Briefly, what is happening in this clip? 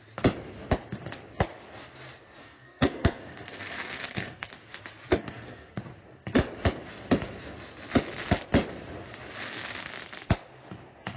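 Aerial fireworks going off: a long, irregular run of sharp bangs, some in quick clusters, with stretches of hissing crackle between them.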